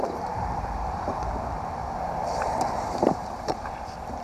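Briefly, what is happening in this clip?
Boxes and cased guitars being handled and carried, with scattered knocks and bumps as they are picked up and set down, over a steady background hum.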